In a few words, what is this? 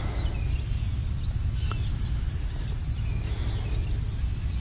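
insects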